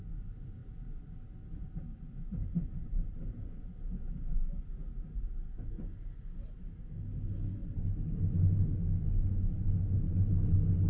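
Low running rumble of the Sunrise Seto sleeper train, a 285 series electric train, heard from inside a compartment as it travels along the rails. It grows louder about seven and a half seconds in.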